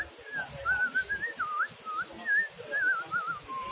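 Whistling: a string of short notes that glide up and down and trill, ending on one held note, over an irregular low rumble.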